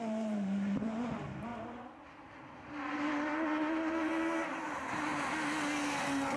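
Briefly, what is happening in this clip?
Peugeot 306 Maxi rally cars' high-revving four-cylinder engines driven flat out, several cars in turn. The pitch climbs through the gears and drops sharply on lift-offs and downshifts for corners.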